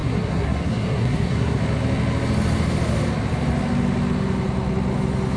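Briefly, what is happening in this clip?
Mercedes-Benz O 405 G articulated bus's diesel engine idling steadily while the bus stands still.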